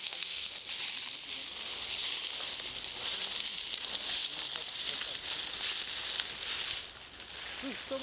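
A steady high hiss with faint scattered crackles, easing off about six and a half seconds in.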